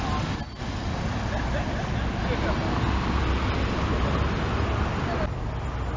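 Steady city street traffic: cars passing through an intersection, engine and tyre noise, with faint voices in the background. It thins out shortly before the end.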